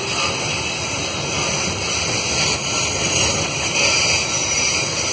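Freight wagons rolling past on the rails: a steady noise of steel wheels on track.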